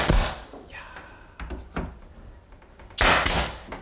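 Pneumatic brad nailer firing brads into an oak wall cap: two quick shots a fraction of a second apart at the start, then two more about three seconds in.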